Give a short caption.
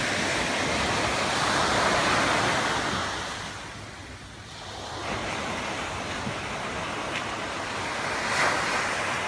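Small waves breaking and washing up onto a sandy beach, the surf swelling and fading in loudness, with some wind on the microphone.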